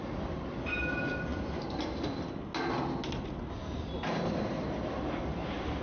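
A steady rolling rumble with two sharp knocks, about two and a half and four seconds in, and a brief high ring near the start.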